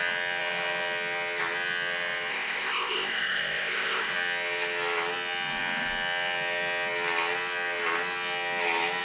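Cordless animal clippers running steadily with a buzzing hum as they shear an angora rabbit's wool. The pitch sags briefly several times as the blades bite into thick wool.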